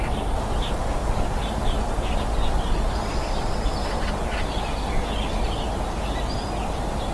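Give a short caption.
Park ambience.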